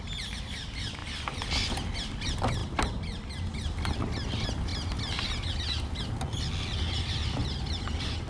Gladstone Park, Dollis Hill House - bicycle ride, parakeets vs crows, tennis courts
England, United Kingdom, 20 November 2021